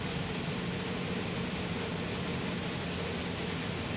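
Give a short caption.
Cabin noise inside a New Flyer XD40 diesel city bus under way: a steady engine drone mixed with road noise.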